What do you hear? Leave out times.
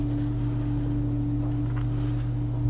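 Steady low electrical hum at two fixed pitches.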